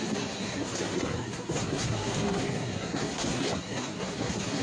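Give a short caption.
Passenger express train running, heard from aboard: a continuous loud rumble and rattle of the coaches with repeated clacks of the wheels over rail joints.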